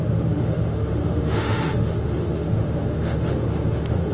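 A cat sniffing and rubbing its face against a wall clock: a short scratchy rustle before the middle and a few soft, irregular clicks later, over a steady low hum.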